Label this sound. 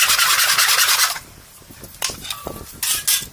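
handsaw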